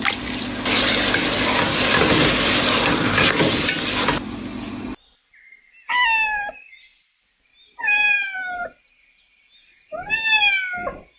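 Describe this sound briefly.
Kitchen handling sounds: scattered clicks and knocks of containers and a cupboard.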